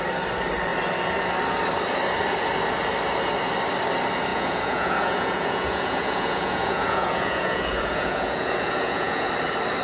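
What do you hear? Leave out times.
Handheld hair dryer running steadily on its low-fan, cool-air setting, blowing close over wet acrylic paint.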